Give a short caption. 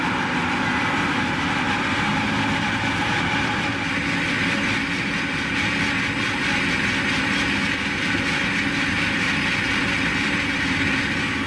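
Boeing 767-200's jet engines spooling down after the aircraft stops at the gate.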